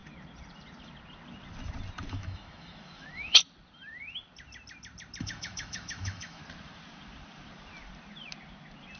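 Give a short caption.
Wild songbirds chirping and trilling around a feeder.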